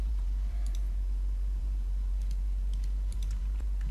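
A few scattered computer mouse and keyboard clicks as someone works at a computer, over a steady low hum.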